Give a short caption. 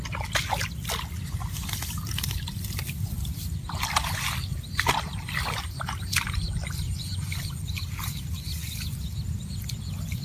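Hands groping and sloshing in shallow muddy water, with scattered small splashes and trickles, over a steady low rumble.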